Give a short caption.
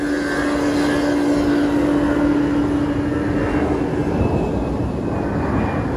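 Jet engines of a Boeing 777-200ER airliner running at low power on the ground: a steady hum with a faint high whine that drifts slowly lower.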